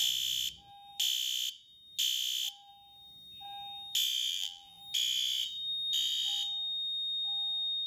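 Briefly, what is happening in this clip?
Fire alarm horn-strobes sounding after a manual pull station is pulled, blasting in a repeating on-off pattern.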